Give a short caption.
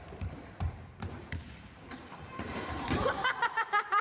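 Scattered knocks and thuds on a gym floor.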